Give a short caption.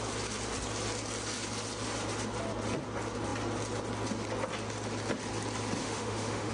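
Cardboard and plastic packaging rustling and crunching as a new blender's parts are unpacked from the box, over a steady low hum.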